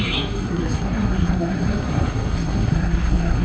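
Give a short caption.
Street ambience.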